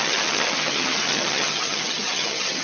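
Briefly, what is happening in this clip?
Waterfall rushing: a loud, steady, unbroken hiss of falling water.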